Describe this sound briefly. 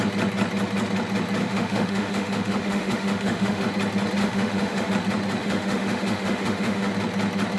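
Brother M343D overlocker running at speed, sewing a test seam through fabric on freshly set-up threading.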